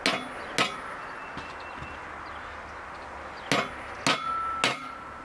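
Small sledge hammer tapping a new 6305 sealed ball bearing into a bandwheel hub by its outer race: two sharp taps in the first second, then three more near the end, one followed by a brief metallic ring. The last taps drive the bearing home until it sits solid.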